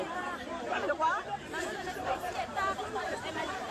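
Speech only: several voices talking at once in an agitated exchange, with repeated calls to calm down.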